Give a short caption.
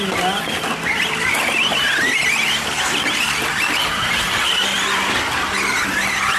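Several 1/10-scale electric radio-control short-course trucks racing on dirt, their motors whining up and down in pitch as they accelerate and slow, with a few sharp knocks from the trucks.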